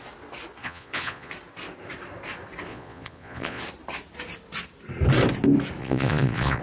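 Handling noise from a phone being moved about: soft rustles and light clicks, then a few heavier knocks and bumps about four and a half seconds in.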